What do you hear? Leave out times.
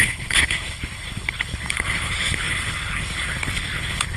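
Snowmobile engines idling: a steady low rumble that grows slowly louder, with occasional sharp clicks.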